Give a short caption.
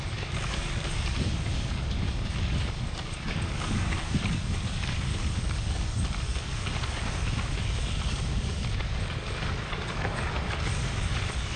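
Footfalls of a pack of marathon runners slapping on the road in a quick patter, over a steady low rumble of wind or vehicle noise.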